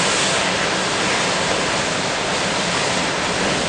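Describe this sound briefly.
Hurricane-force wind and heavy storm surf crashing against the shore, a continuous loud rush.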